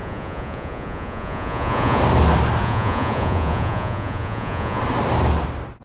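A car driving past on a street: tyre and engine noise swells about one and a half seconds in and holds with a second rise, then cuts off abruptly about five and a half seconds in, leaving faint room tone.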